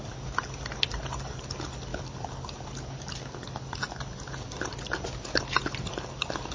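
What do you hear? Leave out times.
Dog lapping up a wet blended banana-and-melon mash from a wooden bowl: an irregular run of quick, wet licking clicks and slurps.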